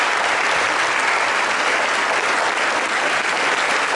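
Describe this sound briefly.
Large audience applauding steadily and at length in a hall.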